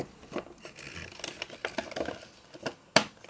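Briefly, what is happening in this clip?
Action-figure window box being opened by hand: scattered clicks and crinkles of cardboard and clear plastic packaging.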